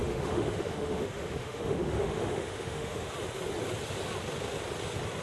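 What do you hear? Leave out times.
Wind buffeting the microphone on a moving boat, over a steady wash of sea and boat noise.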